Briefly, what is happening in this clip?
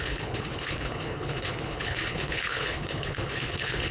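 Foil wrapper of a 2018 Topps Series 1 baseball card pack crinkling and tearing as it is pulled open, in a run of short crackly rustles.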